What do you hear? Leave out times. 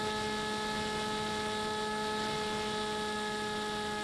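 Model aircraft's motor and propeller heard from the onboard camera: a steady whine of fixed tones over a low hum.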